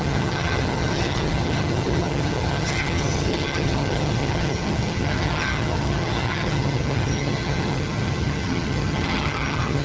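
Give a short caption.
São Paulo Metro Line 1 train running on elevated track.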